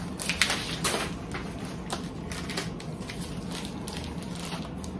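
Handling noise: scattered rustles and light knocks as a plastic CGC comic slab is lifted out of its packaging, over a low steady hum.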